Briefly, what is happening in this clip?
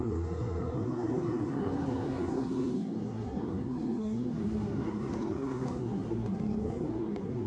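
Several dirt-track stock car engines racing together, their notes overlapping and rising and falling as the cars accelerate down the straights and ease off into the turns.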